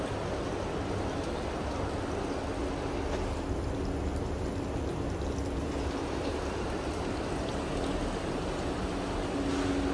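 Water pouring from a drainpipe and splashing onto a concrete ledge, over a steady mechanical hum and rumble that grows a little louder near the end.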